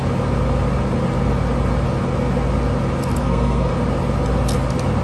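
Steady low hum, with a few faint clicks in the second half as the metal and plastic parts of a Beyblade top are handled.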